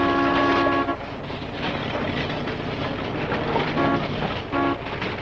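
Car horn honking: one long honk of about a second, then two short honks near the end. Under it runs the steady sound of a car under way.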